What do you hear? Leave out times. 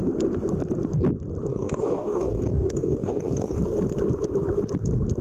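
Underwater sound picked up by a submerged camera: a steady, muffled rush of water with a fine crackle, dipping briefly now and then.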